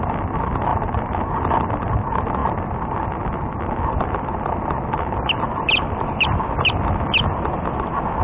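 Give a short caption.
Steady wind and road rush on a bike-mounted camera riding along a road.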